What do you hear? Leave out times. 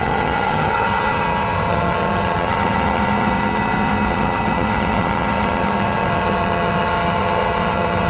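Two-stroke motorized-bicycle engine with a newly ported 47mm iron-sleeve cylinder and a jog pipe, running steadily at cruising speed.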